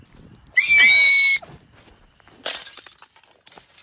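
A loud, high-pitched shriek held for just under a second, followed about two seconds in by a short, harsh crash-like noise and another brief noise burst near the end.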